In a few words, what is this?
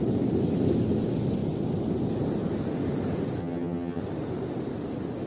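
sea waves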